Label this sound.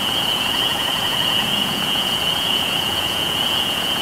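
animal chorus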